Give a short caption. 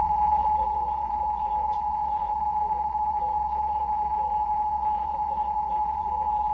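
Emergency Alert System two-tone attention signal, 853 and 960 Hz together, coming through an AM radio's speaker.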